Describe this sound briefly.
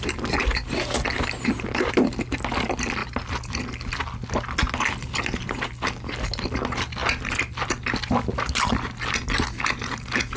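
Close-miked eating.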